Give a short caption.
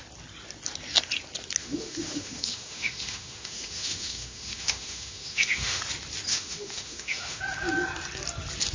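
Puppies eating rice from a plate and a plastic dish: a steady run of small chewing and lapping clicks.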